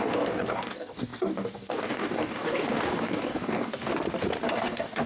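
Many chopped bottle gourd cubes tumbling and clattering against each other in a metal bowl: a dense patter of small knocks in two spells, with a short lull between them.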